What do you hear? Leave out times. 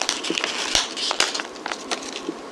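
Crinkling and rustling of a cookie box and a plastic-wrapped green tea langue de chat cookie being handled and opened, in two bouts of irregular crackling.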